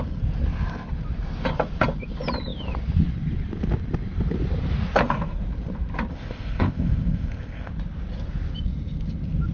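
Whole fish frying in a nonstick frying pan, with a spatula clicking and scraping against the pan several times as the fish are moved. A low wind rumble on the microphone runs underneath.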